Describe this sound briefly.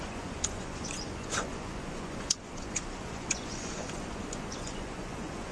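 Close-up mouth sounds of a man chewing juicy mandarin orange segments.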